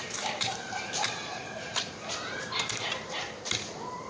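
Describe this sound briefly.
A long-handled hoe striking dry soil and roots.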